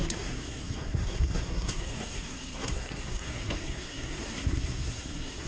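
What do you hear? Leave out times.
Mountain bike descending a dirt forest trail at speed: wind rushing over the camera microphone and tyres rolling on dirt.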